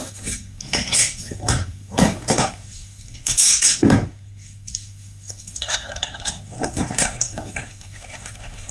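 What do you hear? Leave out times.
Hand tools and parts clicking and knocking in a car engine bay during hand work on the engine.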